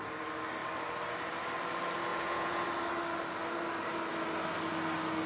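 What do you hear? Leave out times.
Engines of vintage trucks approaching along a road one after another.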